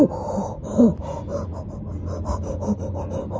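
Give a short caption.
A person's loud wordless cry of excitement.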